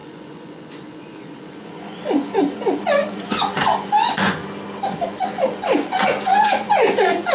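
Small dog whining and whimpering at a shut door to be let through: a rapid string of short high cries, each falling in pitch, starting about two seconds in. One sharp knock sounds about halfway through, as it jumps at the door.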